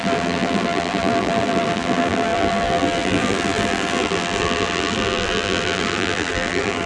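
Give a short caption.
Road and tyre noise of a 2022 Ford F-150 Lightning electric pickup on the move, heard from inside the cabin.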